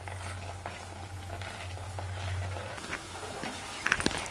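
Silicone spatula stirring and scraping a thick, stiffening milk-powder burfi mixture around a nonstick pan, soft and quiet, with a few sharper taps against the pan in the last second and a half. A low steady hum runs under the first three seconds.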